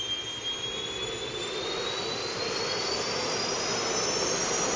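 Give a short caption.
Helicopter turboshaft engine starting and spooling up.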